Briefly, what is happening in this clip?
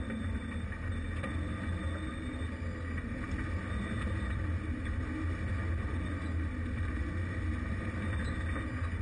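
Engine of a 1988 Jeep Wrangler YJ running low and steady as it crawls over a rocky trail. A few sharp knocks come from the rocks under the tyres and chassis.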